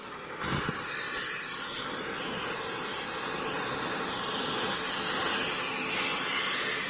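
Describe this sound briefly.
Numatic Henry tub vacuum cleaner running, its hose and wand sucking at a pile of pennies and small colored pieces.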